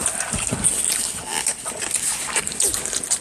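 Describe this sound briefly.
Someone biting and chewing a burrito close to the microphone.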